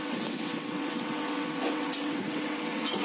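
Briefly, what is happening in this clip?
Plastic injection moulding machine running, its hydraulic power pack giving a steady hum. A few knocks and clatters sound over it.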